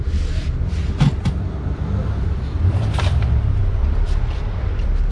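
A low, steady mechanical rumble, like an engine running nearby, with a few light clicks of metal hardware being handled.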